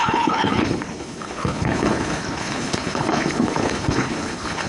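Ground fountain firework spraying sparks, with irregular sharp crackles and pops.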